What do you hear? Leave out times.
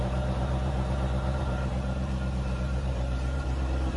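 1987 Chevrolet Corvette's 5.7-litre V8 idling steadily, heard at its twin exhaust tailpipes.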